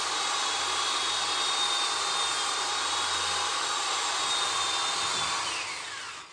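Corded electric drill running at a steady speed, its bit boring into a wooden cutting board, with a high motor whine. About five and a half seconds in, the trigger is released and the motor spins down, the whine falling in pitch.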